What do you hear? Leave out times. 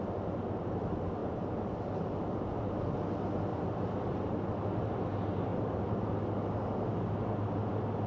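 A car driving through a road tunnel, heard from inside the cabin: steady engine and tyre noise with a constant low hum.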